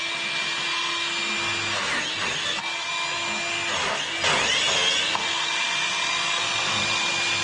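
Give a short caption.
Cordless biscuit joiner running at speed. Its whine dips in pitch and recovers a few times as the blade cuts into the wood.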